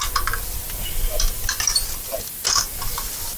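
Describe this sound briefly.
Handling noise: a run of clicks and light knocks as an opened all-in-one computer is moved and set down on the workbench.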